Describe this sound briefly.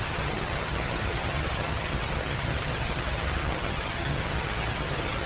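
Steady rain falling.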